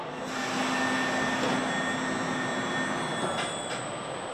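Car assembly-line machinery running: a steady hiss with several faint whining tones, starting about half a second in and easing off toward the end, with a couple of light clicks near the end.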